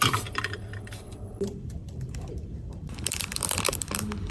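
A single sharp clink just after the start, then, about three seconds in, a clear plastic bakery bag crinkling in a hand for about a second.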